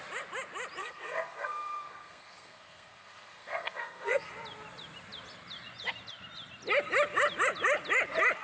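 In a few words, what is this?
dog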